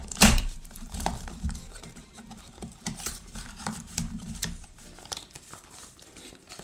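Cardboard perfume box handled and opened by hand close to a microphone: rustling, scraping and small taps of the card, with a sharp knock about half a second in, growing sparser toward the end.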